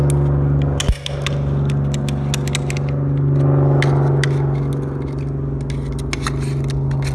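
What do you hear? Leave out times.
Piston ring compressor band being put on a piston and tightened with its ratchet key.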